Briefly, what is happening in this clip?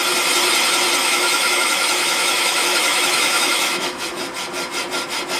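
Machine-driven boring cutter spinning in a cast-iron Pontiac 455 cylinder head, cutting the exhaust seat pocket a couple thousandths wider to take a hardened seat insert: a loud, steady grinding cut.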